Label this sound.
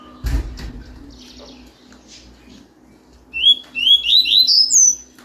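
seedeater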